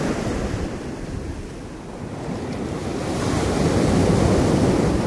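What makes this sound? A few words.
ocean waves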